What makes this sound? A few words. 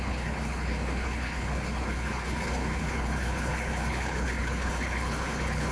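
mechanical hum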